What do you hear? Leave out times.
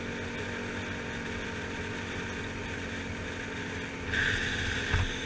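Can-Am Outlander 1000 XT-P ATV's V-twin engine running at a steady cruise on a gravel road, its pitch dipping and rising a little with speed, over tyre and wind noise.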